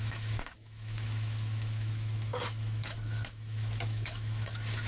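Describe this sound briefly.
Stir-frying in a steel wok: hot oil sizzling steadily while a metal wok spatula stirs and scrapes, with many sharp clicks of the spatula striking the wok. A steady low hum sits underneath, and the sizzle breaks off briefly a few times.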